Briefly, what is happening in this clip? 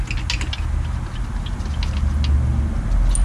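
Steel bolts clinking against each other and against the intake manifold as they are handled and set into their holes.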